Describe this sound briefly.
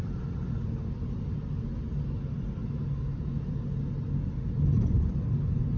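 Cabin sound of a Mercedes A200d diesel hatchback on the move: a steady engine and road rumble while cruising, with a few brief thumps along the way.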